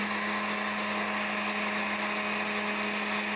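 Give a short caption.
Small countertop blender running steadily as it purees spinach in olive oil, lemon juice and water into a smooth dressing.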